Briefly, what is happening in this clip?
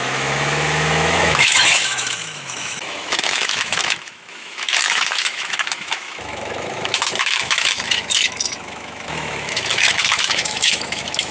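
A car tyre rolling over and crushing a series of objects, giving repeated loud cracking, crunching and shattering of plastic and glass containers. The car's engine runs underneath some of the crushes.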